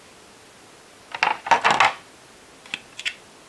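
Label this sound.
plastic tray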